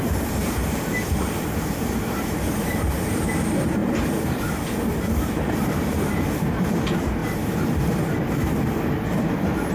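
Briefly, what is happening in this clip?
Running noise heard inside a JR East E231 series 1000 electric commuter car in motion: a steady rumble of wheels on the rails.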